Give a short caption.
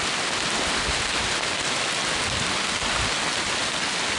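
Steady rain.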